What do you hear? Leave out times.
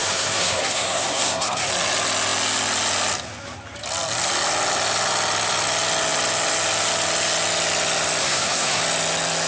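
A lifted mud truck's engine running hard at high, steady revs through a mud trench.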